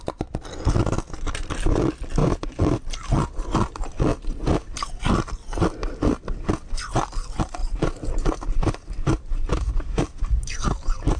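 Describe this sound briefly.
Thin sheets of ice bitten and chewed close to a clip-on microphone: a dense, unbroken run of crisp crunches and cracks, with some scraping of ice shards on the tray as pieces are picked up.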